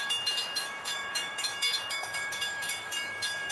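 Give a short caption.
Railroad crossing bell ringing steadily at an active grade crossing, joined by an approaching diesel freight locomotive's horn sounding two long blasts.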